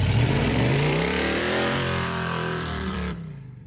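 Lifted Ford pickup mud truck's engine revving as it accelerates across dirt, rising in pitch over the first second or so, then fading as the truck pulls away.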